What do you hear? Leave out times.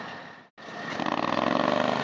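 Small engines of 6x6 amphibious skid-steer ATVs running through deep mud, the pitch wavering up and down with the throttle.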